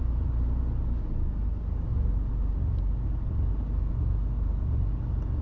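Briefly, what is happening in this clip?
Inside a Mercedes Actros truck cab.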